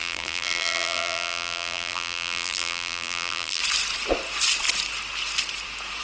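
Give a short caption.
Shallow stony river water running steadily, with scattered splashes, drips and sloshes as a wet nylon cast net is hauled in through the water.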